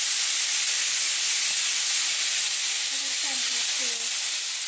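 Chicken, vegetables and canned diced tomatoes sizzling steadily in a hot cast-iron skillet as the tomato liquid deglazes the pan, with a spatula stirring through it.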